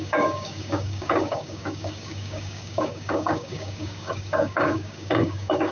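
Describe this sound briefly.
A wooden spoon stirring and scraping chopped onion and garlic frying in a non-stick pan.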